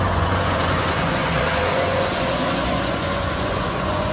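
Heavy trucks' diesel engines running as they drive along the road, a steady low engine sound.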